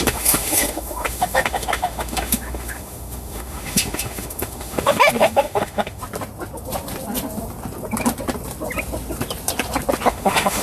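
A flock of chickens clucking as they feed, with many quick sharp taps of beaks pecking at the feed pan. One louder call stands out about five seconds in.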